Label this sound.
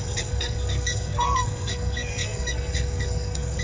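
bird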